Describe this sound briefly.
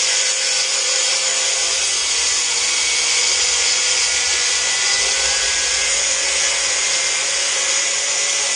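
Angle grinder with an abrasive cut-off disc cutting through a steel car coil spring, throwing sparks.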